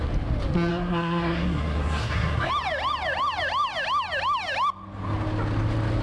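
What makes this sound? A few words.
fire engine siren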